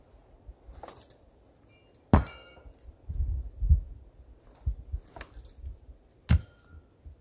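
A few light metallic clinks with a brief high ring, and two sharper knocks about a third of the way in and near the end, from hand-held metal tool work.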